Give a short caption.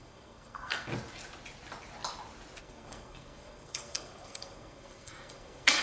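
Scattered clicks and knocks of a plastic ice cube tray being handled and ice cubes being worked loose from it.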